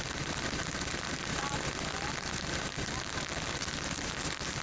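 A steady hiss of outdoor noise dotted with many small crackling clicks, of the kind that rain or sleet makes pattering on a recorder.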